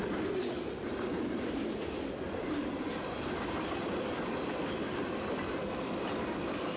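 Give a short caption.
Freight train rolling past, a steady loud noise of the cars' wheels running on the rails, with a faint steady tone held under it.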